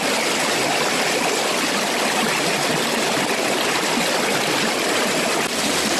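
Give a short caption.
A stream running steadily, a continuous even rush of water.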